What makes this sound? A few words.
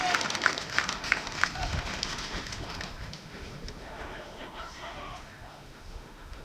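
voices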